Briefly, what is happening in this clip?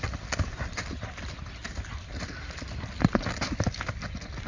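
Hoofbeats of a dun horse with black points (bayo cabos negros) galloping and turning on dry, dusty ground, over a steady low rumble.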